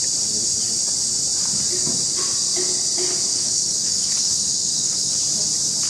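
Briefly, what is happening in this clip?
Steady, high-pitched drone of insects calling in chorus, with a few faint knocks and taps scattered through it.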